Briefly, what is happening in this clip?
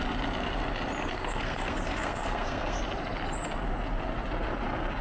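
DB Class 425 electric multiple unit pulling out of the station, its motor hum and rolling noise steadily fading into the distance.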